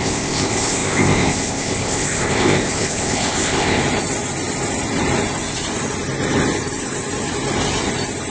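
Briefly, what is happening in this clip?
Water-well drilling rig running steadily under load, its engine and rotary head turning the drill string down the borehole through wet clay.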